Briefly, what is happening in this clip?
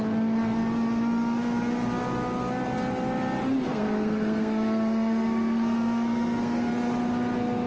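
Honda Civic EG race car engine at racing revs, heard from inside the cabin.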